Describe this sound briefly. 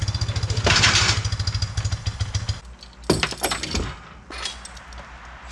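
An ATV engine running as the machine climbs onto a trailer.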